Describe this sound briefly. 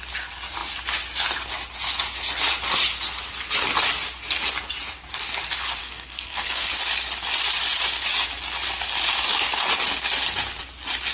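A plastic packaging bag crinkling and tearing as it is opened and the plastic inflatable tube inside is pulled out and unfolded.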